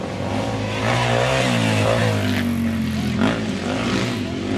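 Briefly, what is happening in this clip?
Off-road motorcycle engine revving as the bike rides the course.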